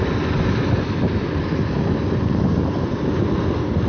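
Motorcycle being ridden at steady speed: the engine runs evenly under a constant rush of wind and road noise.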